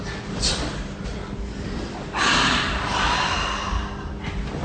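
Forceful, hissing breath exhaled by karate students performing the kata Koshiki Chinto, starting suddenly a little over two seconds in and fading over about a second and a half. A single sharp snap comes just under a second in.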